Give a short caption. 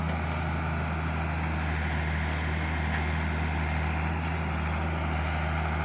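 Heavy diesel engines running steadily, a deep constant hum, as a UD Nissan dump truck drives across the dirt toward the excavator to be loaded.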